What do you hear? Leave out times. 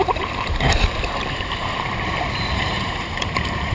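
Sea water splashing at the surface.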